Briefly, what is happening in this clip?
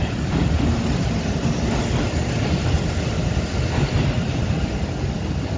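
Electric commuter trains running at a station platform: a steady rumble of wheels and traction motors as one train pulls out and a Hanshin 1000-series train rolls in alongside the platform.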